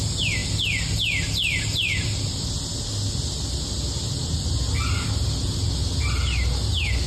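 A songbird singing a quick run of six downslurred whistles, then after a pause two rougher notes and three more downslurred whistles. Underneath are a steady low rumble and a steady high hiss.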